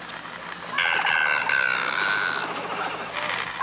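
Mongoose calling: a long, high, wavering call that starts about a second in and lasts over a second, followed near the end by a rapid chattering call.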